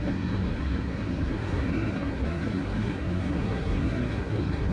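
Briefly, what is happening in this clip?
Tank cars of a CSX freight train rolling past close by.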